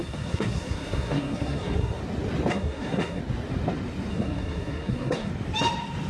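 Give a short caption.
Passenger carriage of a heritage train rolling out of a station, a steady low rumble with its wheels clicking irregularly over rail joints and points.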